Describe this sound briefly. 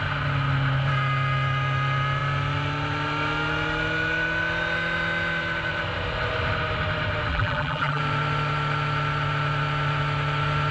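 Onboard sound of a carburettor-fed Honda CBR600 F4's inline-four engine at moderate revs, its note rising and falling in pitch with the throttle, over wind rush.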